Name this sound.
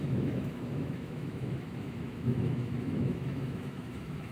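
thunder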